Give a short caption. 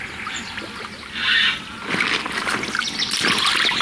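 Water splashing and trickling as a hooked bream is brought to the bank and landed, in irregular splashes and drips. Birds call in the background.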